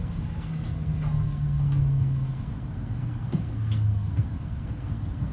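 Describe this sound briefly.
Canada Line SkyTrain running on its guideway with a steady low rumble, its electric drive whining in tones that slide down in pitch as the train slows into the station.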